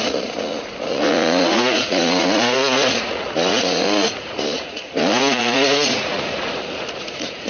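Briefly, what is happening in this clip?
Motocross dirt bike engine revving hard, its pitch rising and falling again and again as the throttle is opened and closed.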